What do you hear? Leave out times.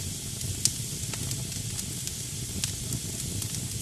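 Wood fire burning in a fireplace: damp logs hissing steadily.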